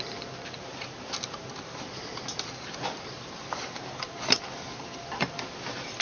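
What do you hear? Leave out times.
Remington 700 rifle being taken out of its wooden stock: a screwdriver turning out the action screws, with scattered small metal clicks and knocks as the parts are handled.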